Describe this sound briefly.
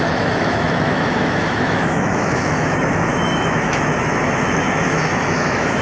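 Steady low rumble with a faint hum, like distant engine noise.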